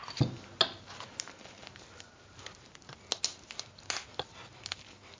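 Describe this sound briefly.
Gloved hands squeezing a tube of CV joint grease into a CV joint: soft, irregular crinkling of the tube with scattered small clicks and squishes.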